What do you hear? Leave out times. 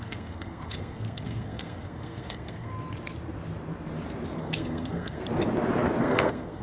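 Small metallic clicks and ticks of a stainless steel worm-drive hose clamp being handled and tightened with a flathead screwdriver.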